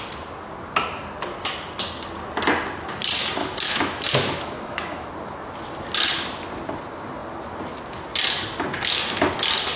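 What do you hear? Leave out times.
Ratchet wrench on a long extension with a universal joint, clicking in short irregular bursts as it tightens the steering rack's mounting bolts.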